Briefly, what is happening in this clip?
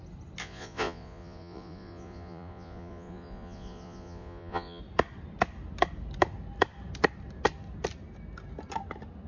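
Fir baton striking the spine of a Ka-Bar BK72 knife, batoning it through a very dry piece of fir.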